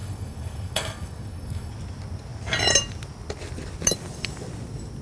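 A steel wrench clinking on the threaded leveling feet of a steel-tube frame as they are adjusted: three separate metal clinks, about one, three and four seconds in, the middle one ringing briefly.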